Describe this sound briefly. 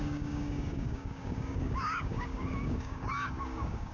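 Rebuilt Mercury 115 outboard running steadily at speed while towing, under heavy wind buffeting on the microphone and rushing wake water.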